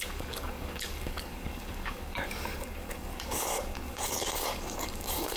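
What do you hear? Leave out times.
Close-miked mouth sounds of eating: biting and chewing on pieces of duck, with scattered short clicks and smacks.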